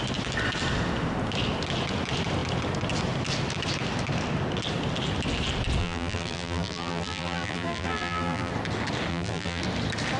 林口社宅D區綠草地上 - 敲打石頭的殘響
林口社宅Ｄ區公共空間的綠色草地上的有趣殘響